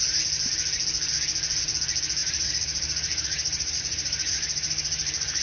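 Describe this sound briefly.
Insects calling.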